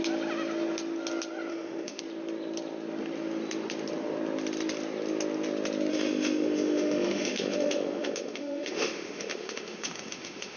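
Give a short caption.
A small wood fire under a wok crackles with sharp, irregular clicks while cassava leaves are stirred in the pan with a stick.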